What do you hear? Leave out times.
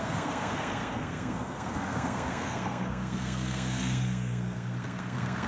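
Motorcycle passing close by.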